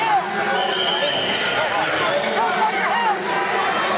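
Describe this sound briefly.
Many voices of spectators and coaches shouting and talking over one another throughout, with no single clear speaker.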